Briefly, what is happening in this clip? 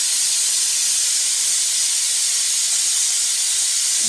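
Chopped shallots, tomatoes and green chilli dropped into hot oil in a cast-iron kadai, sizzling loud and steady.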